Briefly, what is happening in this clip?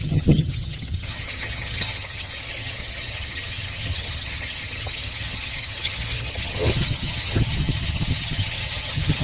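Steak and tortilla frying in a skillet on a portable butane camp stove: a steady high sizzle.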